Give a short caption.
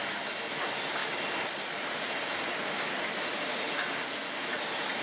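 Automatic A4 paper roll-to-sheet cutting and ream-wrapping machine running: a loud, steady machine noise.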